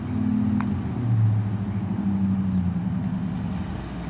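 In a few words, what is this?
truck engine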